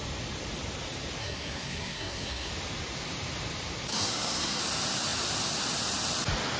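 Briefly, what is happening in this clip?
Waterfall rushing as a steady noise.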